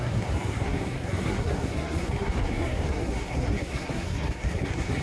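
Steady low rumble of street traffic, with vehicle engines idling and running slowly.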